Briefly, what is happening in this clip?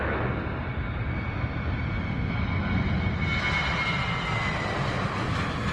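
Boeing 737's twin CFM56 turbofan engines at takeoff power as the jet accelerates down the runway and lifts off.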